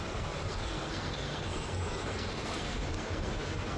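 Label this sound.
outdoor ambience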